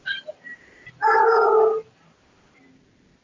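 An animal's cries: two short high yelps, then a louder, longer cry about one and a half seconds in.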